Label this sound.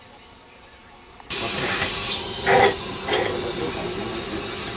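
knife, dental equipment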